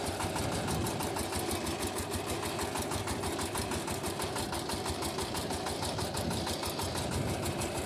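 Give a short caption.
VST Shakti 130 DI power tiller's single-cylinder diesel engine running steadily with a rapid, even beat as it pulls a cultivator through crop rows.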